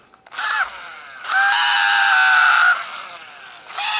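Small battery-powered Techvac keyboard vacuum motor whining in bursts as its button is pressed: a short start about half a second in, a loud steady whine for about a second and a half, then it stops and starts again near the end. The sound is not healthy: the motor runs far too slowly to give any real suction.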